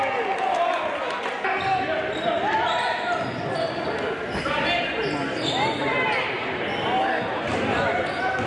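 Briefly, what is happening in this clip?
Live basketball game sound in a gym: a ball dribbling on the hardwood court under overlapping voices of players and spectators, echoing in the hall.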